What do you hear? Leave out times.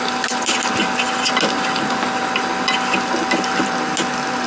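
Kitchen handling noises while cooking in a nonstick pan: scattered light clicks and taps of a sauce bottle, measuring spoon and wooden spoon against the pan.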